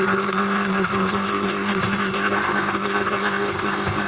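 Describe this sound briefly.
DJI Phantom 1 quadcopter's four motors and propellers running steadily, heard from the camera mounted on the drone: a constant whine whose pitch wavers slightly now and then as the motor speeds adjust.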